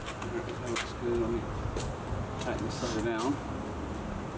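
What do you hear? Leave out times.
A few sharp clicks from bolts and hardware being handled on a steel rolling tool cabinet, with brief low voices between them over a steady low hum.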